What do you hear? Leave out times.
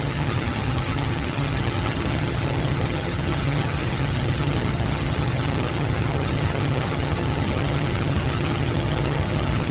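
Bristol Hercules 14-cylinder sleeve-valve radial engine running steadily on a ground run, turning its propeller. A loud, even engine note with propeller noise.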